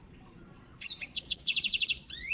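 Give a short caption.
Grey singing finch (white-rumped seedeater) singing in bursts of fast, high rolling trills mixed with quick downward-sweeping notes.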